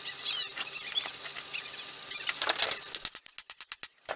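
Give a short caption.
Hand tools and an axe being handled on a workbench.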